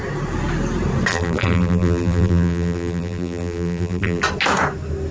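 Pool balls clacking: two sharp clacks about a third of a second apart, then a quick run of clacks near the end, over a low steady background rumble.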